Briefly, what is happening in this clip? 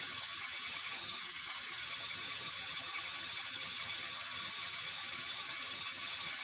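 A LEGO Mindstorms NXT motor turns the plastic gear train of a three-speed transmission model with a steady high whine.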